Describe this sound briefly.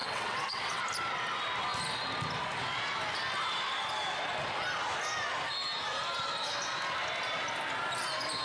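Indoor volleyball in a large, echoing hall: sneakers squeak on the sport court and the ball is struck, over continuous chatter and calls from players and spectators.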